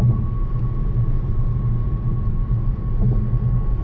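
A car driving at highway speed, heard from inside the cabin: a steady low rumble of road and wind noise with a thin steady whistle above it. The sound drops out for an instant near the end.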